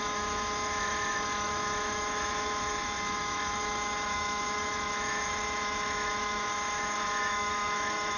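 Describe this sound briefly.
Desktop CNC router carving, its spindle running with a steady high whine made of several tones.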